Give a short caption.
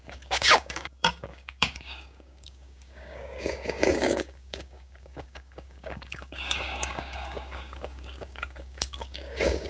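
Close-miked eating: crisp crunching and chewing of kimchi, with several longer slurps of noodles in between.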